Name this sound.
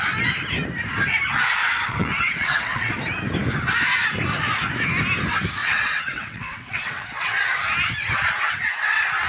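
parrot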